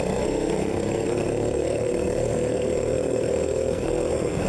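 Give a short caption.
Go-kart engine running at full effort, its pitch climbing and dipping over and over as the throttle is opened and eased through the corners. A few brief knocks cut across it.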